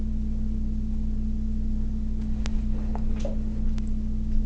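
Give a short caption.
Steady low electrical hum.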